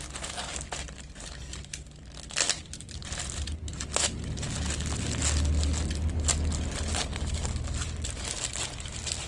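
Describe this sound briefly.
Plastic mailer and tape-wrapped plastic packaging crinkling and crackling unevenly as it is handled and cut open.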